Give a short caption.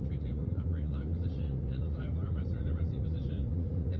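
Steady drone of an Airbus A319's cabin in flight, the engine and airflow noise heard from a window seat over the wing, with indistinct voices talking throughout.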